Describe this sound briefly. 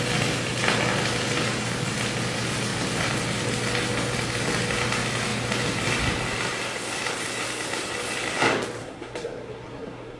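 Stick (arc) welding a steel post to a steel beam.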